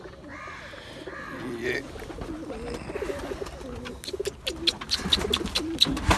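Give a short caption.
Domestic pigeons cooing in a loft.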